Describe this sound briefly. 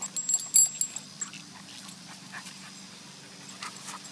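Great Dane puppy panting and sniffing with its nose at the ground, while it plays with a locust.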